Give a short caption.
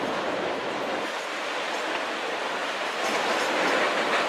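Narrow-gauge passenger train running along the track, its coach wheels clattering over the rails under a steady rushing noise.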